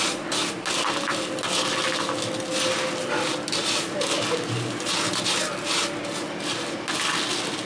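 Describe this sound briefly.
Dry puffed rice rustling and crackling as it is stirred with a plastic spatula in a plastic bowl: a continuous run of soft, irregular scrapes and light clicks.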